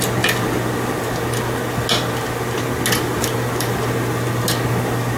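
Lock picks clicking against the pins and brass plug of a Mul-T-Lock Interactive core during single-pin picking: scattered sharp ticks, the loudest about two seconds in and near the end, over a faint steady low hum.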